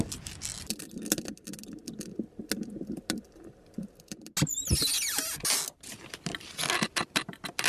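Scattered clicks, knocks and rustling from someone moving about and handling things in a small log shelter, with a short creak about five seconds in.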